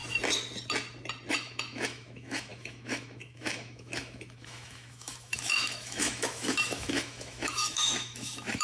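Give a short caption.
Metal spoon clinking and scraping against a bowl while scooping up small cooked hard-shell crabs: many quick, irregular ringing clinks.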